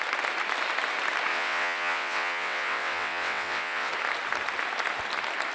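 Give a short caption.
Audience applauding.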